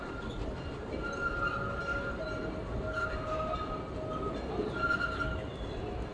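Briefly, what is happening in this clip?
Disneyland Railroad steam train running.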